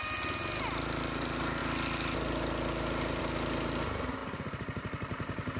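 Honda GX160 single-cylinder engine on a wheelbarrow air compressor. Under a second in, it kicks up from a slow idle to high RPM, runs steadily for about three seconds, then drops back to idle. A brief whistle slides down and stops about a second in. This is the pneumatic throttle control kicking the engine up and down as it should, now that the check valve and vent are cleaned.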